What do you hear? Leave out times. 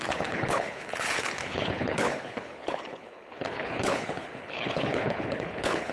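Many fireworks and firecrackers going off at once: a dense, unbroken run of bangs and crackling.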